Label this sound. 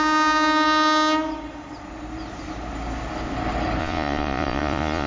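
train horn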